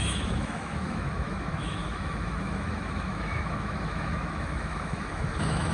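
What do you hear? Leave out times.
A JCB 3DX backhoe loader's diesel engine running in the river.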